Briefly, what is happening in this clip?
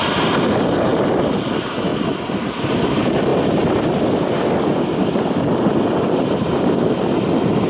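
Twin-engine jet airliner's engines running as it rolls along the runway: a steady jet rumble.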